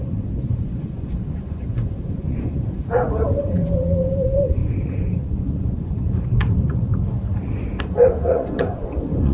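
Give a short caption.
Mostly quiet room tone while a Helicoil thread insert is wound in by hand with its insertion tool, with a few faint scattered clicks.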